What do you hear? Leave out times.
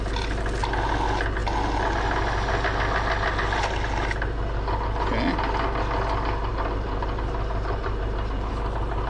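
Benchtop drill press motor running steadily while a small twist bit drills through thin sheet-metal plate, with a few brief scratchy bursts as the bit cuts.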